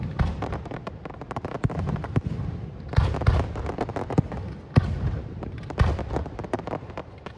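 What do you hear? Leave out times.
Fireworks display: a dense, continuous run of bangs and crackling bursts.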